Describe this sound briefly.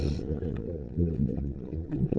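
A diver's breathing regulator heard through an underwater camera.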